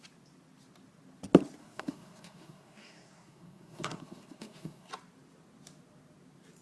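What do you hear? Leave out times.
Cat moving about inside a cardboard shoebox: irregular scratches, scrabbles and knocks against the cardboard.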